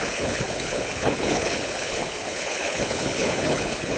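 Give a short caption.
Water rushing and splashing along the hull of a sailboat heeled under sail, with wind on the microphone.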